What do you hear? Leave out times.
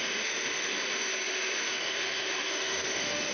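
Electric mixer running steadily with a high motor whine, creaming a brown-sugar mixture.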